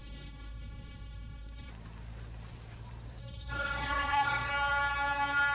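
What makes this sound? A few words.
train horn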